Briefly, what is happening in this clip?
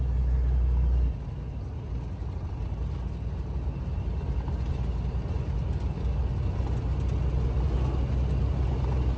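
Diesel semi truck running down the road.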